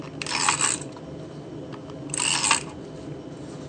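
Paper being handled during craft work: two short rasping strokes, each about half a second, nearly two seconds apart.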